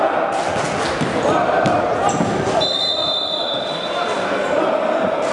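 Futsal ball kicks and players' footfalls knocking on a wooden sports-hall floor. About two and a half seconds in, a referee's whistle blows one steady note for about a second and a half, stopping play for a foul.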